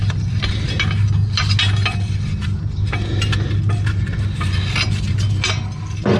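Metal clinks and knocks as the spacers and steel cutting blade come off a mower's blade spindle, with a louder knock about six seconds in. A steady low hum runs underneath.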